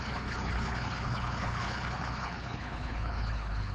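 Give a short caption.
Allis-Chalmers 7045 tractor's six-cylinder turbo diesel running steadily.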